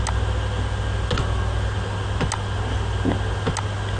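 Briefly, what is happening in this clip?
Computer mouse button clicks, about seven sharp clicks at uneven intervals, over a steady low electrical hum.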